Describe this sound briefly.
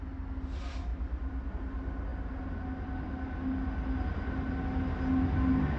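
Freightliner Class 66 diesel locomotive's two-stroke V12 engine running as it hauls a container freight train past, a steady drone growing louder as it approaches.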